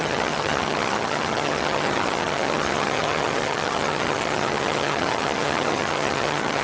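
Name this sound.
stream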